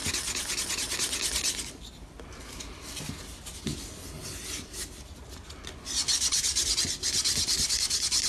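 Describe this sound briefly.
Pine slicking stick rubbed rapidly back and forth along the edge of a leather strap, burnishing it so the fibres mat down slick and shiny.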